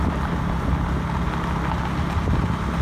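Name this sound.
motorbike engine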